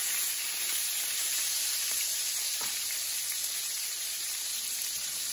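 Beef tenderloin steaks sizzling steadily in hot oil and garlic in a cast-iron skillet as they sear for a crust.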